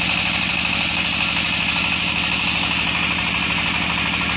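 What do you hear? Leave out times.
Small hydraulic water-well drilling rig running steadily under load while drilling: a constant engine drone.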